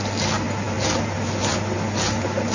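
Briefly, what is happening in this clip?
Kitchen knife chopping fresh spinach on a wooden cutting board.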